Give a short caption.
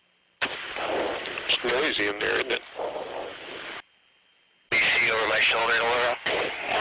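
Crew intercom audio cutting in and out abruptly.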